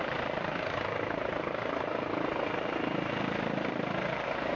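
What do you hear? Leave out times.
Airbus EC135 air-ambulance helicopter hovering low and landing, its main rotor and twin turbines running steadily.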